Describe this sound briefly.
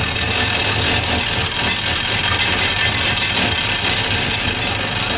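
Wooden excursion boat's inboard engine running steadily under way, a continuous low hum beneath an even, broad rushing noise.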